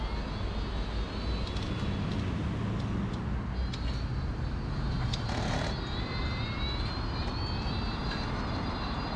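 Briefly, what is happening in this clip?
Electric mobility scooter running along a pavement.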